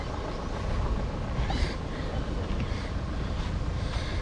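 Car being driven, a steady low rumble of engine and road noise.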